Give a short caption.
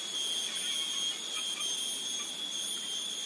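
Chorus of tropical forest insects: several high-pitched tones held steadily without a break.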